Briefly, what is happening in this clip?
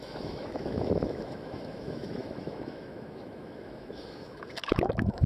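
Ocean surf sloshing and splashing against a waterproof camera at the surface.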